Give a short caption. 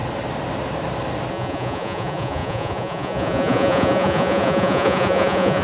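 1983 New Holland combine harvester running, its Fiat diesel engine and threshing machinery making a steady mechanical din.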